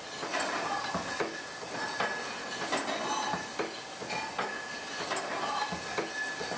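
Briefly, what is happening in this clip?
Automatic rotary wine-bottling machine running.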